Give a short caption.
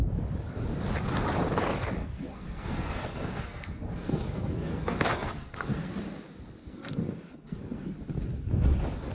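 Skis sliding and scraping through wet, sludgy snow, swishing in repeated surges, with wind rumbling on the microphone.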